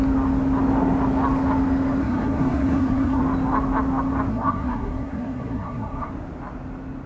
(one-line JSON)
{"title": "Namur, Belgique - Canadian geese", "date": "2016-04-21 12:30:00", "description": "Canadian geese are talking on the island near the bank.", "latitude": "50.44", "longitude": "4.86", "altitude": "83", "timezone": "Europe/Brussels"}